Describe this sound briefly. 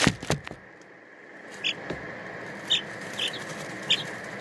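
Two-week-old chicks peeping.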